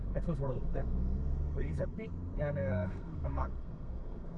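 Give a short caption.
A man talking over the steady low drone of a car's engine and road noise, heard inside the moving car's cabin.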